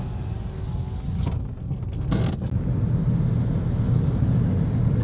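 Car running on the road, heard from inside the cabin: a steady low rumble with a few creaks and clicks around two seconds in.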